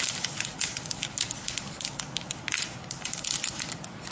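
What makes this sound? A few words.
plastic bag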